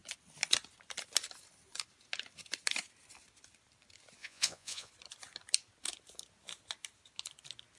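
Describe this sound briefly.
A sheet of origami paper being folded and creased by hand, crinkling and crackling in irregular bursts throughout as the flaps are pushed into place.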